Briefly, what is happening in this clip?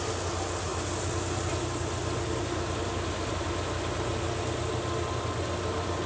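Tractor-driven threshing machine running steadily under the diesel throb of an old Fiat 480 tractor powering it, with a constant whirring hum from the thresher drum and blower.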